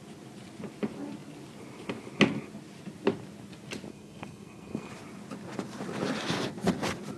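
Kittens scrabbling in a clear plastic storage bin: paws and claws scratching and tapping on the plastic, with a few sharp knocks in the first half and a longer burst of scrabbling near the end.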